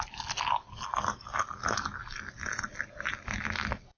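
Water poured into a mug of coffee: an irregular, splashing pour that runs on for about four seconds.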